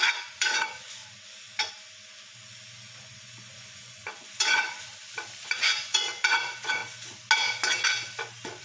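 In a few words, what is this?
spoon in pan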